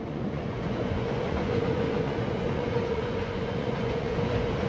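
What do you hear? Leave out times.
Container freight train rolling along the track, a steady rumble with a humming tone and some wheel clatter.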